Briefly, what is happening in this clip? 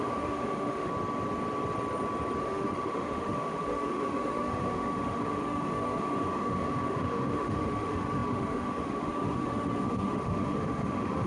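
Steady machinery noise: a constant drone with a high, unchanging whine.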